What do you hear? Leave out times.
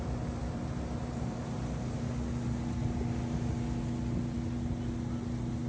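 Malibu wake boat's inboard engine running steadily under way, a constant drone over the rushing wash of the surf wake.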